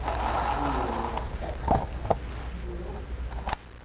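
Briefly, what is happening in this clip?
A ferret sniffing close up at the microphone, in short breathy snuffles.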